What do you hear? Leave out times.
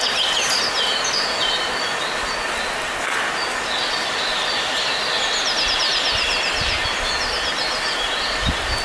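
Several songbirds singing at once, faint: overlapping trills and rapidly repeated high notes.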